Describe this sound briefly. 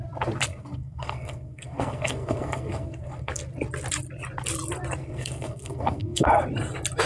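Close-miked eating: wet chewing and biting of spicy pork ribs and rice eaten by hand, a steady run of short clicks and crunches, over a steady low hum.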